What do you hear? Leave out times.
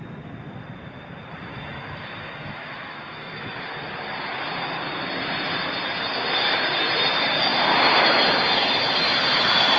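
US Air Force KC-135R Stratotanker's four CFM56 turbofans on a low landing approach.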